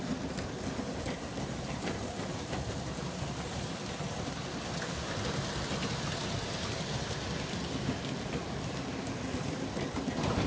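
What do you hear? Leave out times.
G scale model train running on the track: the whir of its electric motor and gears, with the wheels clicking over the rail joints.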